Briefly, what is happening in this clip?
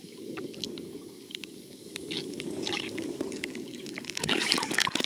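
Muffled water sound picked up by a camera held underwater: sloshing and bubbling with irregular louder surges and scattered clicks.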